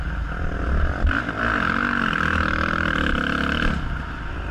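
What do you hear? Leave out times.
Dirt bike engine revving up and down over and over as it is ridden around a motocross track, heard from the bike itself, with occasional knocks from the bike over bumps.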